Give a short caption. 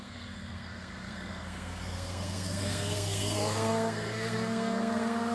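Motorcycle engines as bikes ride past through a bend, their pitch rising and falling as they accelerate and pass.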